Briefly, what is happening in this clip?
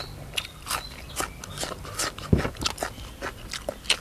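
Close-miked mouth sounds of a man chewing a meal of blanched beef shank and raw vegetables: a busy run of crisp crunchy clicks and wet smacks.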